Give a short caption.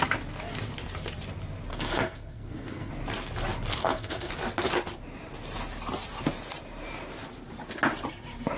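Packaging being handled: paper and plastic wrapping rustling and crinkling, with scattered light clicks and knocks.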